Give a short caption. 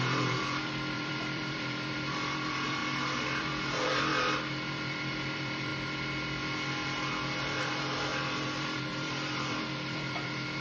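Mini wood lathe running with a steady motor hum while a turning tool cuts a Glowstone pen blank, throwing off shavings.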